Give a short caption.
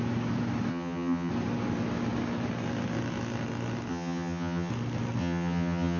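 Corn milling machine running steadily with a constant droning hum.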